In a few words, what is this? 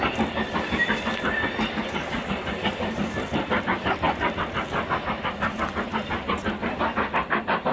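steam locomotive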